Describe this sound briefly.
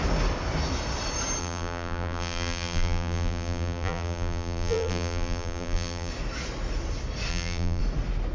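EMD GP9 diesel locomotive's 16-cylinder 567 engine working hard under load as it pulls a heavy train upgrade.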